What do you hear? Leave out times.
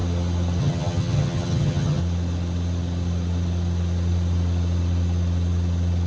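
Antonov An-26's twin turboprop engines and propellers droning steadily, a loud low hum with even overtones.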